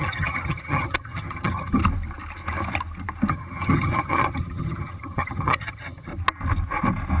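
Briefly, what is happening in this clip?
Water lapping and sloshing against the hull of a small Sunfish sailboat, with many irregular sharp knocks and taps on the hull and deck.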